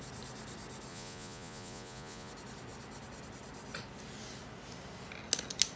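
Colour pencil shading on paper, a soft steady scratching. Near the end come two sharp clicks as the pencils are handled and swapped.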